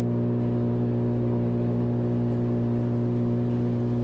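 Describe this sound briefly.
An engine running at a steady speed.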